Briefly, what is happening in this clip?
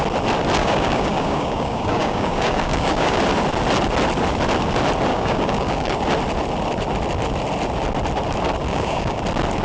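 Heavy wind noise on the microphone of a motorcycle-mounted camera at road speed, mixed with the motorcycle's engine running steadily. The noise is loud and even throughout.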